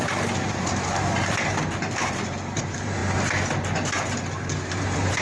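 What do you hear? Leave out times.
Vertical form-fill-seal powder packaging machine running.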